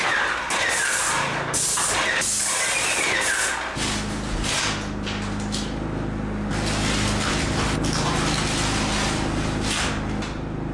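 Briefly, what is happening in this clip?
Paint spray gun spraying wall paint in repeated hissing bursts as the trigger is pulled and released.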